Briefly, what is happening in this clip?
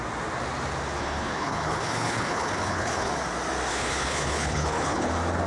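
Cars and a van driving past one after another, their engine and tyre noise swelling and fading with each pass.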